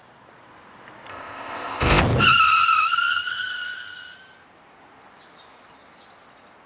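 A car hitting a pedestrian: a vehicle's noise swells, then a sudden loud impact about one and a half seconds in, followed by a high, wavering tyre squeal that fades over about two seconds.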